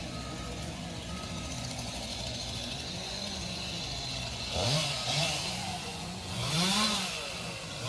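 Chainsaw engine running steadily, then revved up and down three times from about four seconds in, each rev rising and falling in pitch.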